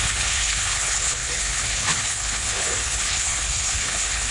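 Chicken with potato, onion and tomato sizzling steadily in a pan, cooking dry without oil or water. There is a faint tap about two seconds in.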